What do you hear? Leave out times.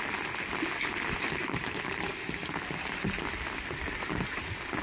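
Heavy rain falling steadily as a dense, even hiss, with scattered sharp taps here and there.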